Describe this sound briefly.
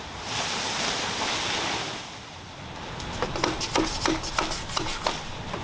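Leaves and undergrowth rustling in swells as someone pushes through dense vegetation.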